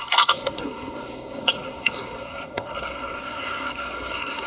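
A few faint, short clicks, most within the first second and three more spread out soon after, over a faint steady hum.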